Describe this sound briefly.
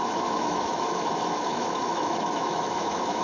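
Hoover Optima OPH714D washing machine's water inlet valve letting wash water into the drum.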